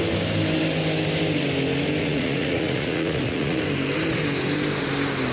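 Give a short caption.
Competition pulling tractors' engines running at high revs under load as they drag a weight-transfer sled, the pitch wavering with a steady high whine above the engine note.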